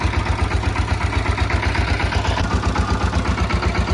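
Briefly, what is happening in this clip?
Engine of a roadside sugarcane juice crusher running steadily at idle.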